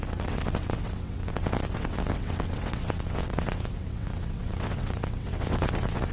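Steady low electrical hum with crackling static, the noise left on an old tape recording where the match audio has dropped out.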